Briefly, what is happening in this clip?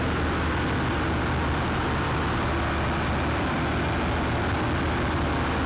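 Combine harvester running steadily while cutting grain: a constant, unchanging drone of its engine and working machinery.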